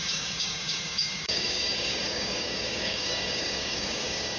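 Diesel-electric locomotive 4807 running past a level crossing while the crossing's warning bell rings in a quick, even rhythm. Less than one and a half seconds in it cuts to steam locomotive 1210 standing at a platform, hissing steam steadily with a thin high whistling note in it.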